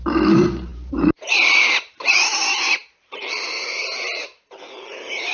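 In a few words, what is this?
rhinoceros, wild boar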